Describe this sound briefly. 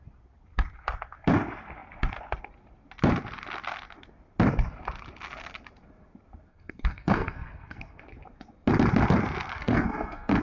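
Aerial fireworks exploding.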